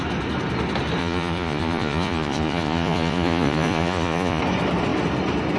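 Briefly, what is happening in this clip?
Pakistan Railways diesel locomotive and its passenger coaches rolling past close by: a loud, steady rumble of engine and wheels on the track, with a few faint clicks.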